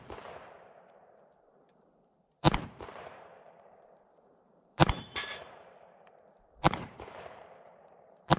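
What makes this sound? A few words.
pistol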